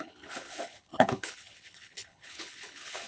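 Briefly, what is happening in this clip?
Packaging being handled: a plastic bag rustling.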